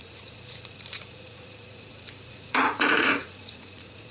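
A metal-shafted screwdriver set down on a tabletop: two quick clattering knocks a little past halfway, the second with a brief metallic ring.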